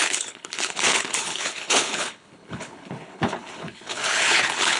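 Sealed plastic bags of Lego pieces crinkling and rustling as they are handled, with a short pause about halfway through.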